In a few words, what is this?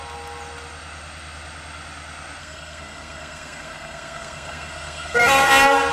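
train horn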